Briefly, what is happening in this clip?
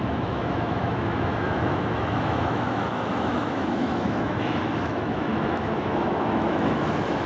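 Canadian Pacific potash train's diesel locomotives, led by GE ES44AC 8720, running as the train approaches: a steady engine drone that slowly grows louder.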